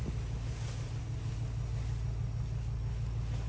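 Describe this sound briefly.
Small boat's engine running steadily underway, a low rumble and hum, with wind buffeting the microphone and the sea rushing past the hull.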